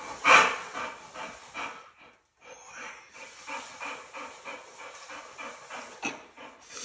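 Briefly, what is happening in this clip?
A dog panting in quick, even breaths.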